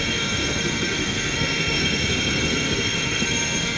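Blade mCX2 micro coaxial RC helicopter in flight: its small electric motors give a steady whine of several high tones over the rushing of its rotors, with no change in pitch.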